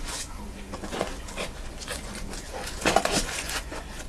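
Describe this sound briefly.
Trading cards being handled and sorted.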